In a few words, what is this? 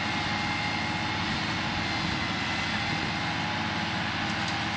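tractor engine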